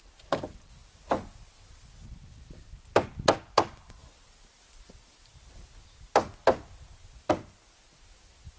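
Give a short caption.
Sharp knocks on wooden boards, about ten, irregularly spaced with some coming in quick pairs and threes.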